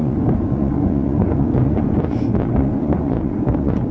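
Road noise inside a moving car's cabin: a steady low rumble with many small knocks and rattles as the car rolls over rough, patched pavement.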